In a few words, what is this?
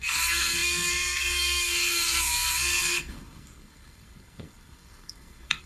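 small motor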